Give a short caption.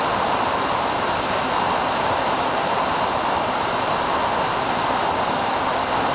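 Steady static hiss on the audio track of an analog FPV video downlink as recorded by the ground station's DVR. It is even throughout, with faint steady tones underneath.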